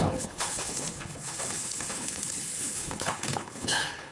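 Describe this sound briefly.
Plastic rubbing and clicking as a PVC ceiling panel is pushed by hand into its PVC trim channel.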